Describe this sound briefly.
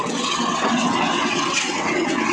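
Engine-driven tilting-drum concrete mixer running, its drum turning and churning the mix with a steady, continuous noise.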